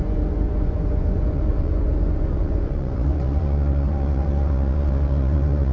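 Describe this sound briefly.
Scania N230UD double-decker bus's diesel engine and drivetrain heard from inside the passenger saloon while the bus is under way: a loud, steady low drone.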